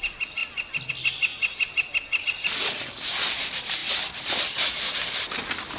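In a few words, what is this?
chirping, fabric rustling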